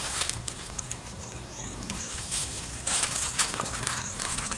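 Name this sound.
twigs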